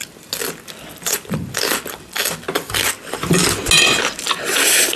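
Close-miked eating: instant noodles slurped up and cucumber chewed, in irregular wet smacks and short crunches.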